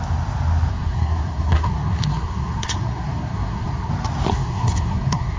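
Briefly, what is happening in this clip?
Hands working behind a car headlight: scattered light clicks and taps of plastic parts being handled.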